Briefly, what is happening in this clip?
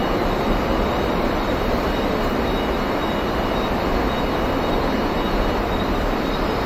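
Steady running noise of a train in motion, an even rumble and hiss with no distinct clacks or other events.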